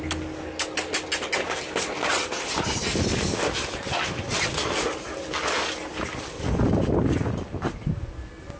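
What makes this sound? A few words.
dog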